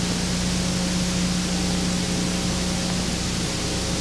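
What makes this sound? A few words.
background noise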